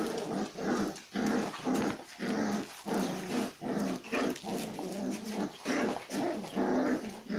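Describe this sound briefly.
Puppies growling in play as they pull against each other in a tug-of-war over a toy, a nearly unbroken run of short growls.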